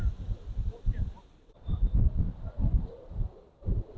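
Wind buffeting the microphone in irregular low gusts, with faint far-off calls from players on the pitch.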